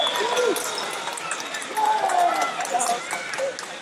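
Several voices of spectators and coaches calling out across a large gym hall, overlapping and not clearly worded, with scattered short clicks and squeaks from the mat.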